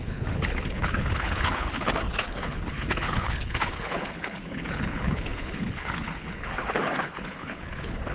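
Downhill mountain bike ridden fast over a rough dirt and gravel trail: wind buffeting the helmet-mounted microphone as a heavy rumble, with many sharp clicks and rattles from the bike and tyres on stones and roots.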